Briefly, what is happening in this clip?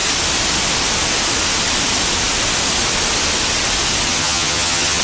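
Steady, even hiss of rushing water, strongest in the high tones.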